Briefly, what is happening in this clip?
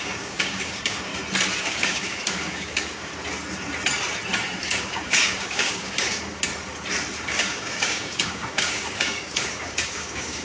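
Passenger coaches rolling past at close range as a train pulls out, their wheels clacking again and again over rail joints and points above a steady rumble.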